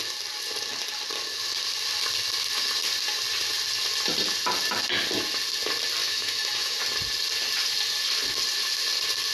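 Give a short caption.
Whole shallots sizzling in hot oil in a metal pan.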